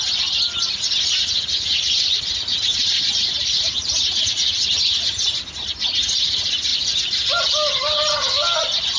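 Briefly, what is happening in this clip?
A dense, continuous chorus of many small birds chirping in trees.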